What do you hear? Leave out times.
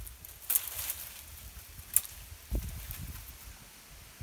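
Bramble canes and leaves rustling and crackling as old growth is pulled off a stone wall and handled. Scattered sharp snaps sound over a low uneven rumble.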